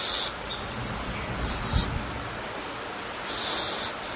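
Aerosol contact cleaner sprayed in short hissing bursts into the passages of a Kohler Command V-twin carburetor body, three blasts a second or two apart, blowing out the drillings to clean them.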